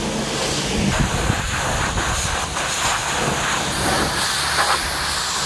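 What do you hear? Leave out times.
Pressure washer spraying down a mower.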